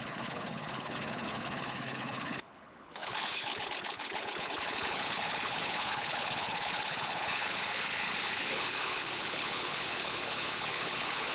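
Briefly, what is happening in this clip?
Pasquali SB30 two-wheel tractor's engine running steadily while the tractor is driven with a trailer in tow.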